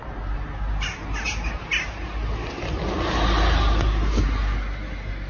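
Gulls squawking, about three short harsh calls a little over half a second in, over a steady low rumble that grows louder past the middle.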